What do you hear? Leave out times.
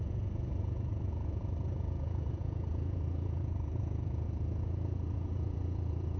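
ATV engine running steadily at an even pitch.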